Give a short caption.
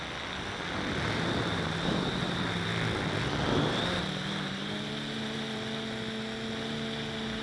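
A small FPV quadcopter's electric motors and propellers whine, heard from on board.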